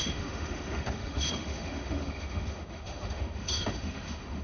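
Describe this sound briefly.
Siemens Avanto tram-train running on rails.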